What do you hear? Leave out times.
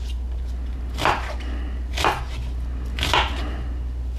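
Kitchen knife chopping an onion on a cutting board.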